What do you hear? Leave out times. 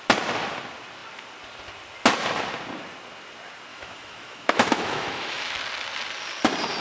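Aerial fireworks display.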